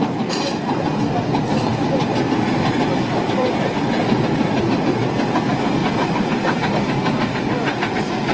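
Passenger coaches rolling past on the track, their wheels giving a steady run of clicks and clacks over the rail joints.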